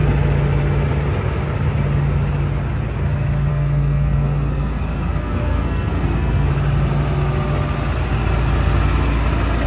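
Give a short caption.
Hitachi ZX170W wheeled excavator's diesel engine running steadily while the machine slews and works its boom and arm.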